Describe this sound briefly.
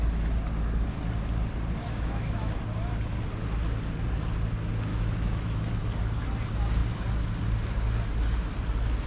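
A boat engine running steadily as a low hum, under a steady rumble of wind on the microphone.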